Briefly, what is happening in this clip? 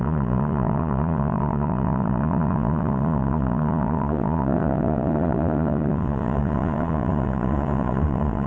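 Royal Enfield Scram 411's air-cooled single-cylinder engine running at a steady cruise, with road and wind noise underneath.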